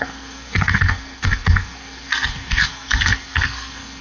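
Typing on a computer keyboard: about a dozen short keystrokes in uneven bursts, as a short name is typed in.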